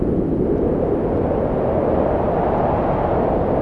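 A steady low rumbling noise that starts abruptly and holds even, with no tone or rhythm in it.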